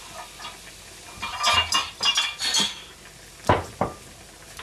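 A utensil clattering and scraping against a small frying pan as small fish are turned in it, with a ringing metallic edge, followed about a second later by two sharp knocks a few tenths of a second apart.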